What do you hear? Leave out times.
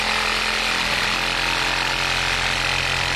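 Cordless reciprocating saw with a short blade running steadily as it saws through thick grey PVC pipe.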